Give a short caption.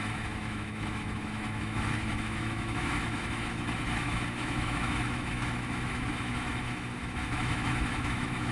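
Single-cylinder motorcycle engine running steadily at road speed, heard from the bike itself, under a continuous rush of wind noise.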